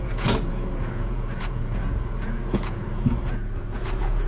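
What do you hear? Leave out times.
Scattered sharp clicks and knocks from a toilet supply line's coupling nut being worked by hand under the tank, over a steady low hum.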